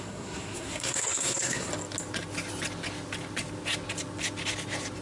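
Walnut pieces tipped from a plastic measuring cup into a stainless steel mixing bowl: a quick run of small ticks about half a second in, then scattered faint ticks of the cup and hands.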